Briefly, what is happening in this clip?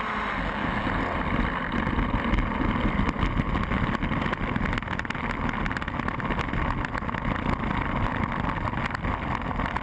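A small Cox two-stroke model glow engine on a tether car running flat out at a steady high-pitched whine.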